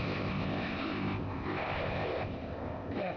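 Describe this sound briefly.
Monster truck's supercharged V8 engine running hard.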